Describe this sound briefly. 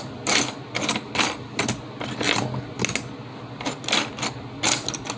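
Small metal hand files and tools clinking and clattering against each other as they are handled and sorted through: a run of quick, irregular clicks and rattles.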